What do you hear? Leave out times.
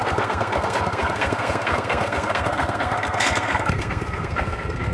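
Kubota walking tractor's single-cylinder diesel engine running steadily, with an even, rapid chugging pulse.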